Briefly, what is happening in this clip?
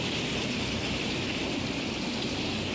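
600-ton cooling tower running: water falling through the fill and splashing into the basin as a steady rain-like hiss, with a steady low rumble underneath.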